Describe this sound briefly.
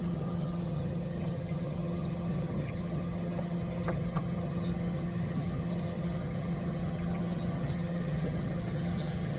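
John Deere tractor's diesel engine running steadily under load as it drags a deep plough through the ground, uprooting old grapevine stumps. A few sharp knocks stand out now and then.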